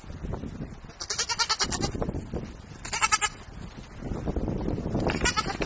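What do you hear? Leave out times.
Baby goats bleating.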